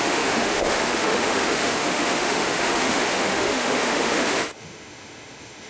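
Shallow mountain river rushing through a narrow rock gorge: a loud, steady rush of water, with one brief thump about a second in. About three-quarters through it cuts off suddenly to a much quieter background.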